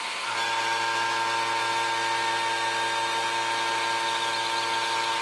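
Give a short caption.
Car AC vacuum pump running steadily.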